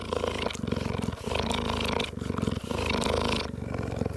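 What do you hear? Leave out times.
A cheetah purring.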